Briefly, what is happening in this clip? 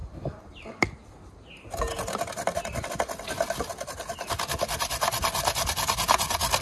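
Carrot grated on a metal box grater into a glass bowl.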